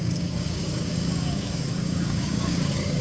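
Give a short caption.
Steady outdoor background rumble and hiss, of the kind road traffic makes.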